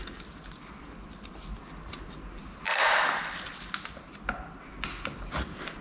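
Small clicks and ticks of a screwdriver working the screws out of the top of an aluminium Solex Kadron carburettor, with one sharp clack that rings briefly about two and a half seconds in.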